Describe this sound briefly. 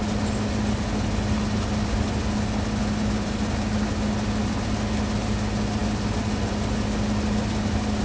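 Steady low mechanical hum of a running motor or engine, unchanging throughout, over outdoor background noise.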